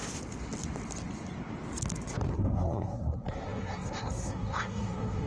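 Handling noise on the camera's microphone as the camera is moved about and set down on a mesh surface: rustling, with a few sharp knocks and bumps in the middle. Faint voices come through near the end.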